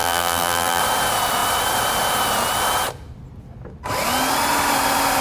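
Cordless rechargeable drill with a sharp bit drilling a shallow locating hole beside a motorcycle's rear axle adjuster. It runs steadily for about three seconds, stops for about a second, then runs again for about one and a half seconds in short, controlled bursts so as not to drill too deep.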